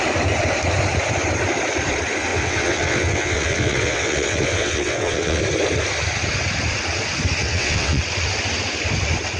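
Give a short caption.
Wind buffeting the microphone over the wash of calm sea water at the shore, steady throughout.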